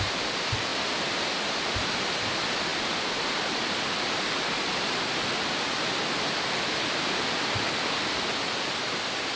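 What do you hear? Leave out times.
Steady rushing of Shiraito Falls, hundreds of large and small streams of spring water pouring down a curved cliff face.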